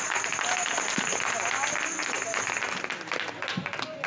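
A church choir and congregation applauding with hand claps, the clapping thinning out and fading toward the end.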